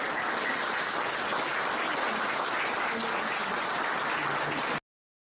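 Audience applauding steadily, cutting off abruptly about five seconds in.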